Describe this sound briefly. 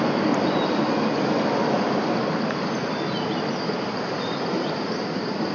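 Outdoor ambience.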